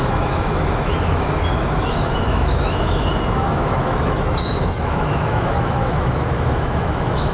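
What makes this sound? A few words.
bird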